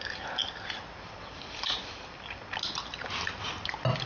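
A person chewing a bitten-off piece of Bar One chocolate bar. It is faint, with soft wet mouth clicks, one sharper click nearly two seconds in and a few more near the end.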